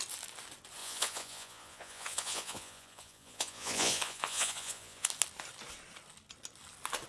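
Bubble wrap crinkling and crackling as it is handled and cut open with a box cutter: irregular crackles and clicks, with a denser stretch of rustling about three and a half to four and a half seconds in.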